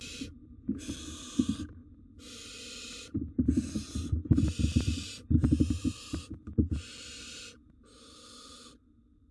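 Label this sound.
barn owl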